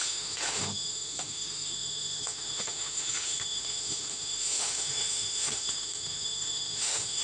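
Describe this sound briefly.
Steady chorus of insects in several high tones, with scattered rustling and snapping of leaves and stems as cassava leaves are picked and handled.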